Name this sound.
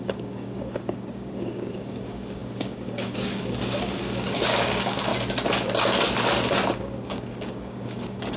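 rustling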